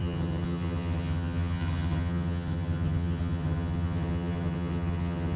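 Motorbike street traffic heard from a moving motorbike: a steady low rumble of engines and road noise, with a short horn toot about one and a half seconds in.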